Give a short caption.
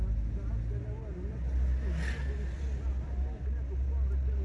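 Steady low rumble of a car driving, heard from inside the moving car.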